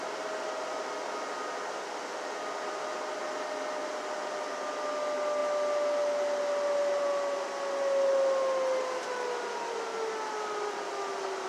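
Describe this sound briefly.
Inside a moving transit bus: steady engine and road noise with a whine that holds.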